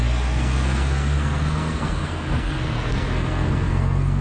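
Cars driving past close by, one after another: steady engine hum and tyre noise.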